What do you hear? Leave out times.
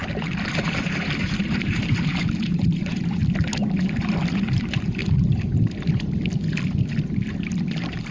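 Shallow muddy water splashing and sloshing as a person moves through it on hands and knees and scoops up wet silt by hand, over a steady low rumble.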